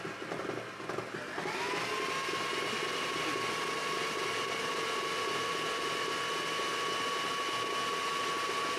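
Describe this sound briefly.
Electric stand mixer beating butter icing with its flat paddle beater.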